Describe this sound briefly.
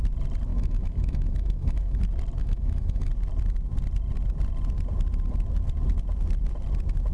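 Steady low rumble inside a car driving on an unpaved dirt road: engine and tyres on the rough surface.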